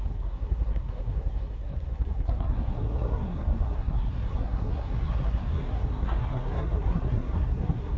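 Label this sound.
engine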